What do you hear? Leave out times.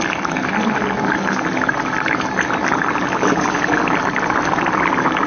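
Thick broiler chicken and potato curry boiling in a karahi, the gravy bubbling and popping steadily.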